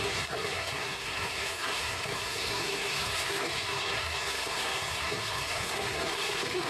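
Diced pork sizzling as it is sautéed and stirred with a spatula in a pan, over a steady low hum.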